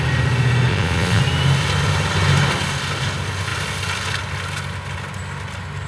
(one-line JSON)
{"title": "Rue Keyenbempt, Uccle, Belgique - deforestation during quarantine", "date": "2020-03-23 08:09:00", "latitude": "50.79", "longitude": "4.32", "altitude": "30", "timezone": "Europe/Brussels"}